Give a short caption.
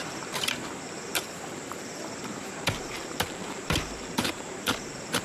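Crickets or similar insects trilling on one steady high note.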